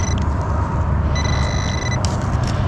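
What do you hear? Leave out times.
Metal detector target tone.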